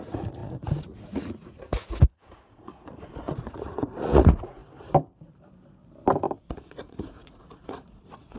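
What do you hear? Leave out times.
Cardboard packaging being handled: scrapes, rustles and knocks as the box and its insert are moved about.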